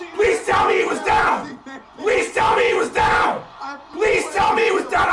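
A man yelling and screaming wordlessly in dismay, a string of about ten loud, drawn-out cries in quick succession.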